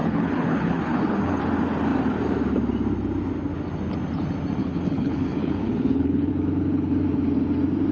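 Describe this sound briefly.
City street traffic: low-floor electric trams running on the street tracks, with cars passing.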